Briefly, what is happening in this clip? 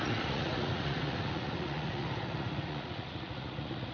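Road traffic running steadily.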